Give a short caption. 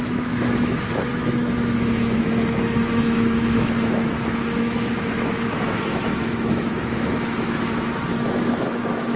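Claas Jaguar 850 forage harvester chopping standing maize for silage, its engine and chopping gear running under load as a steady drone with a constant hum, together with the tractor pulling the trailer alongside.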